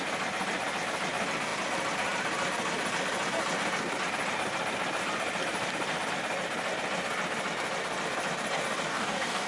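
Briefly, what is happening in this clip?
Engine of a Thai long-tail canal boat running steadily under way, a loud drone with a high whine.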